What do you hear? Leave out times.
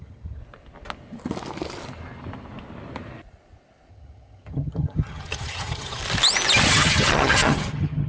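A car tyre crushing a series of objects in several separate bouts.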